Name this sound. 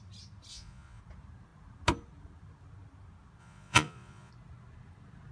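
transfer switch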